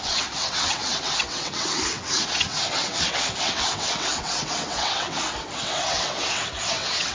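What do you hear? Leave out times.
Duster wiping chalk off a chalkboard.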